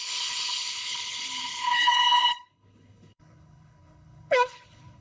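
Handheld air horn blast lasting about two and a half seconds, hissy at first and then a clear, louder tone, cut off suddenly. A second short, sharp tonal blast comes about four and a half seconds in.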